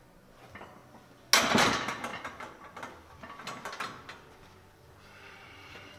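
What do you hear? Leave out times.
Loaded barbell racked onto the bench-press uprights.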